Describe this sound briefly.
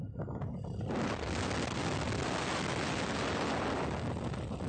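Wind rushing over the microphone of a phone carried on a moving motorcycle, over the bike's engine and road noise.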